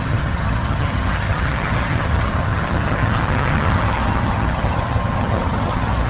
Bratislava-Old Town, Slowakei - prazska 01
Bratislava, Slovakia, 2 April 2016